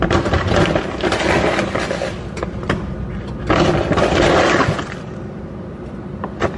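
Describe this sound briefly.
Clinks and scrapes of a utensil in a stainless steel pot of milk and cocoa powder.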